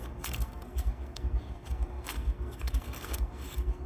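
Scattered light clicks and rattles from a chainsaw's plastic recoil starter cover being handled, its flat steel rewind spring sprung loose and uncoiled: the spring escaped while the starter was being taken apart.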